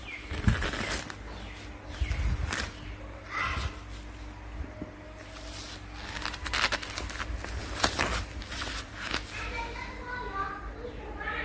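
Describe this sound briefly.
A young otter giving short, high, falling chirps.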